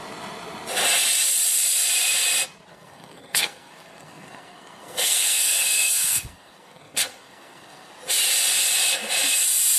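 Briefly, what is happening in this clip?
Three blasts of compressed air from a blow-gun nozzle hissing into a mason jar pulse jet, blowing in oxygen to get its nitro RC fuel to fire. A short sharp pop follows each of the first two blasts.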